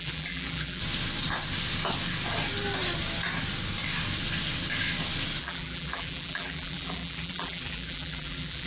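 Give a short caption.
Sliced green tomatoes and ginger sizzling in hot oil in a wok, with a spatula scraping and knocking against the pan at irregular moments.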